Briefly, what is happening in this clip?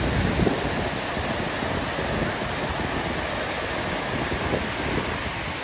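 Waterfall and mountain torrent rushing steadily over boulders, with wind buffeting the microphone now and then.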